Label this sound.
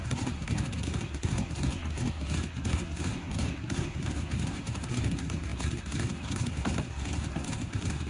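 radial engine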